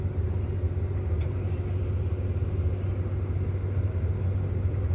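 A large diesel farm-machine engine idling steadily with an even, low rumble.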